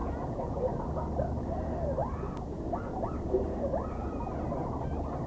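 A boy's frantic shouting and screaming, heavily muffled by an 'underwater' low-pass effect so that only dull rising and falling wails come through, over a steady low rumble. A sharp click sounds a little before the middle.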